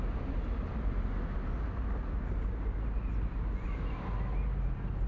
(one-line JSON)
{"title": "Wilmersdorf, Berlin, Deutschland - lehniner platz", "date": "2016-04-17 19:30:00", "latitude": "52.50", "longitude": "13.30", "altitude": "40", "timezone": "Europe/Berlin"}